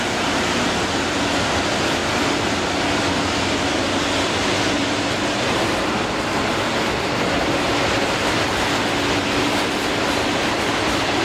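Loaded container wagons of a freight train rolling past, a steady rumble of steel wheels on the rails with a faint droning tone underneath.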